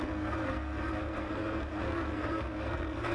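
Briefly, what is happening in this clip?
Racing hydroplane's engine running hard at a steady, nearly unchanging pitch, heard from on board the boat over a constant low rush.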